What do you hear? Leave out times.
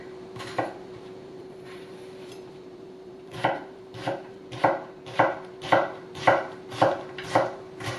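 Hitohira VG-10 Damascus petty knife cutting an onion on a wooden cutting board. A few separate cuts come first.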